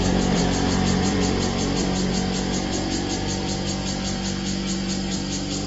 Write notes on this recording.
Morning in the mountains, Cicadas sound, Birdsong, Traffic Sound, Zoom H2n MS +XY